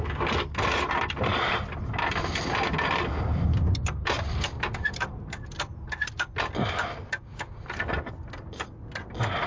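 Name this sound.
hand tools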